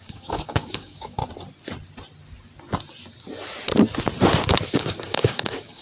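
Plastic Blu-ray case being handled and turned over in the hands: scattered clicks and knocks, then a denser run of rustling and clicking about three and a half to five and a half seconds in.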